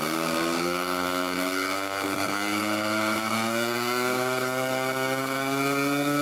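Exhaust note of an early-model Mazda Cosmo Sport's 10A twin-rotor rotary engine running at raised revs, its pitch creeping slowly upward. About six seconds in, the steady note breaks off and turns rough and uneven.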